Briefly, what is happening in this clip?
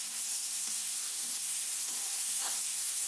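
Minced lemongrass, garlic, shallots and onion sizzling steadily in hot oil in a nonstick wok, with a metal spatula scraping and clicking against the pan as it stirs them.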